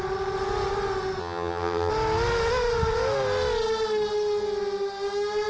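Mini quadcopter's Sunnysky brushless motors and propellers whining steadily, heard from the onboard camera. The pitch wavers and splits into several close tones about one and a half to three and a half seconds in as the throttle changes, over a low wind rumble on the microphone.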